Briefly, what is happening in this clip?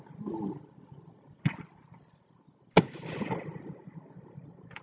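Raging Zombies consumer fireworks cake firing from the ground.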